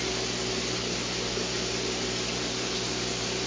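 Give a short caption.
Steady hum and hiss of aquarium fish-room equipment: pump and air-pump motors giving a low electrical hum, under the hiss of aeration and moving water in the grow-out tanks.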